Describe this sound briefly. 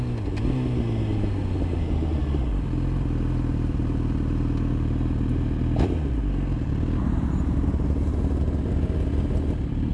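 Sportbike engine revving up in one long pull.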